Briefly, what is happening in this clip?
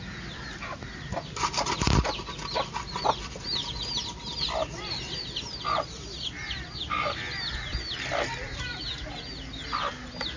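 Chickens clucking and peeping.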